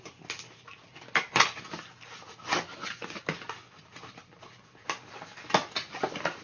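Thin printed cardboard box being opened by hand: its tab pulled and flaps folded back, giving irregular clicks, taps and rustles of cardboard, a few sharper snaps among them.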